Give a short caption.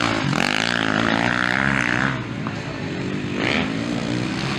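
Motocross dirt bike engines revving as riders accelerate through the corners, the pitch rising and falling with the throttle.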